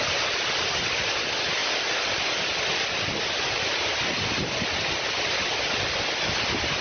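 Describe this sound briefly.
A tall waterfall's steady, loud rush of falling water, unbroken throughout.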